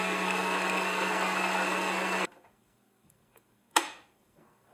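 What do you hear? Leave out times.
Necchi C35 sewing machine's motor driving the bobbin winder, with the needle drive disengaged, while a bobbin fills.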